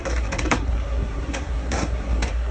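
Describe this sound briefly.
Coach bus driving, heard from inside: a steady low rumble with scattered clicks and knocks.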